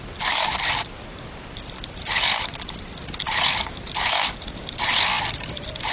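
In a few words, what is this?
fabric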